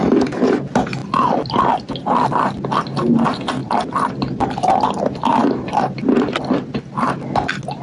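Biting and chewing wet chalk: a dense, fast run of crunches and cracks with wet mouth sounds, loud and close.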